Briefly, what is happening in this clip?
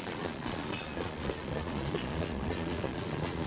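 Loaded freight wagons rolling past close by, steel wheels clattering over the rail joints in a continuous clickety-clack over a heavy rumble.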